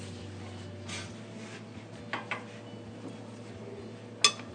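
Light metal clinks, then one sharp metallic knock near the end, as the steel crankshaft pressing jig is handled and set in place on the shop press bed, over a steady low hum.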